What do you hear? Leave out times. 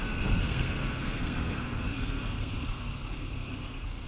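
Honda 420 ATV's single-cylinder four-stroke engine running steadily under way, with wind buffeting the microphone.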